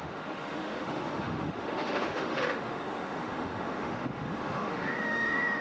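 Roller coaster train rolling over the crest and along the top of the track, its steel wheels rumbling and clattering on the rails, with a stretch of louder rattling about one and a half seconds in.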